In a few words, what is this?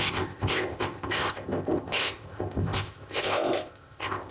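ratchet wrench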